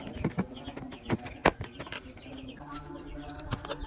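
A few short sharp clicks and taps from hands handling small tools and a metal tin of glue over a speaker cone, the loudest two close together in the first half, over a continuous pitched sound in the background.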